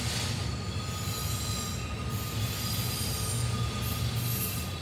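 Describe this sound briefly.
Intermodal freight train rolling steadily past with a constant low rumble, its wheels squealing against the rails in several thin, high, held tones.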